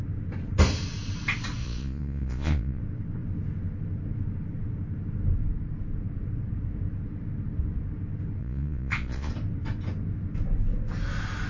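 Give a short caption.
Running noise of a Wynental- und Suhrentalbahn ABe 4/12 'Saphir' metre-gauge electric railcar heard from the driver's cab: a steady low rumble with scattered clicks and knocks from the running gear.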